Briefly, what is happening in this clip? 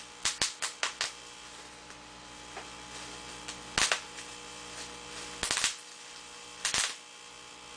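Irregular sharp clicks and snaps, some single and some in quick clusters, from a small object being handled, over a steady electrical mains hum.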